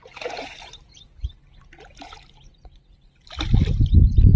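A hooked fish splashing at the water's surface in short bursts as it is pulled in on a hand line. About three and a half seconds in, it breaks into much louder, continuous splashing and thrashing at the bank's edge.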